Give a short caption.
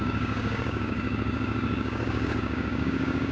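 Triumph Scrambler 1200 XC's 1200 cc parallel-twin engine running at low revs while the bike rolls slowly.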